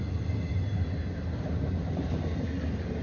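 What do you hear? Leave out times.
Intermodal freight train cars loaded with double-stack containers and trailers rolling past close by: a steady low rumble of steel wheels on the rails.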